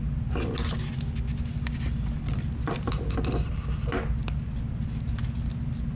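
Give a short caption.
A few scattered small clicks and rustles of hands handling small plastic drone parts as micro motors are pressed into a Blade Inductrix's plastic ducted frame, over a steady low hum.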